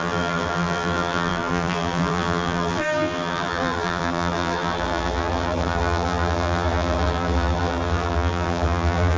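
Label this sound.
diesel railcar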